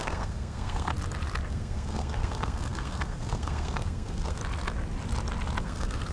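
Steady low rumble under dense, irregular crackling and scattered sharp clicks, played in reverse.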